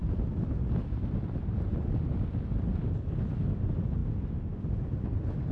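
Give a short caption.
Wind buffeting the microphone of a camera on a moving vehicle, a steady low rumble mixed with road and engine noise.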